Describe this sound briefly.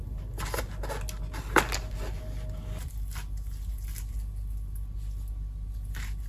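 Kitchen food-prep handling.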